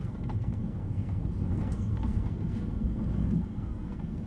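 Stockholm A35 tram running, heard from inside the car: a steady low rumble of wheels on rail and running gear.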